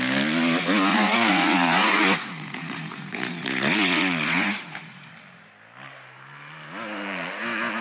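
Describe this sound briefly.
Suzuki RM-Z250 four-stroke single-cylinder motocross engine revving hard, its pitch climbing and falling with throttle and gear changes.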